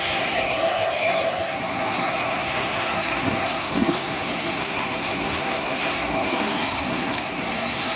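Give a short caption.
Hart vacuum cleaner running with a steady motor whine and rush of suction as its nozzle is worked along a carpet edge.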